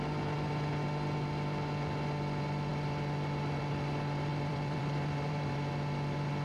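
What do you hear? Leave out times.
Yamaha MT-09's three-cylinder engine through an aftermarket Akrapovic exhaust, heard from the rider's seat at highway speed.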